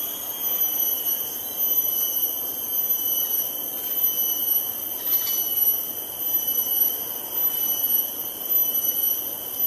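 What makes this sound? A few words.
whine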